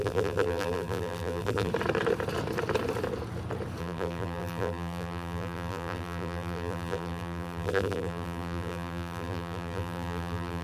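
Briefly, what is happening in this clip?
Bicycle riding along a paved park path, heard from the handlebars: a steady rumble of tyres and wind on the microphone.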